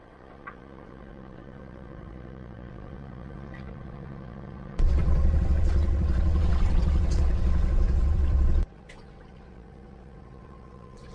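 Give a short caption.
A motor running steadily with a low, even hum.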